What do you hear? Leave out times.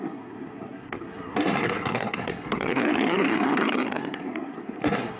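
Aerial fireworks display.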